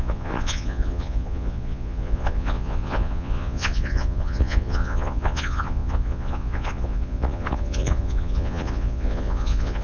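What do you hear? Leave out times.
A person biting into and chewing crunchy food, with irregular crisp crackles and clicks throughout.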